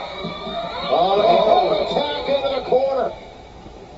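A man's voice talking, quieter than the loud commentary around it, from about a second in until just past three seconds.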